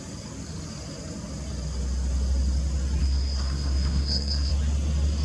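Steady high-pitched chorus of crickets and other insects. A low rumble builds about one and a half seconds in and becomes the loudest sound. Three short high chirps come in quick succession near the end.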